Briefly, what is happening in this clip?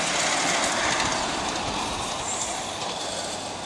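A long miniature railway train of fourteen ride-on carriages rolling past on the track, growing louder as it comes close and fading away after it passes.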